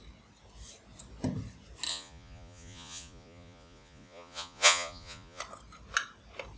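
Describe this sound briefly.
Hard plastic toy bubble gun being handled, with scattered faint clicks and taps as its battery compartment cover is worked open.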